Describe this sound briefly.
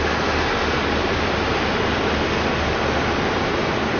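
Typhoon-swollen river in flood, its muddy water rushing steadily past the bank.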